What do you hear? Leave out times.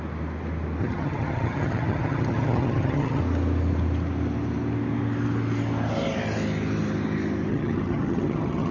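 Road traffic passing on a multi-lane street: a steady rush of tyres and engines.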